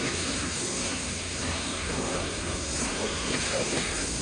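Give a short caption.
Self-serve car wash high-pressure spray wand hissing as its jet hits a car's body and wheels, with a steady low hum underneath.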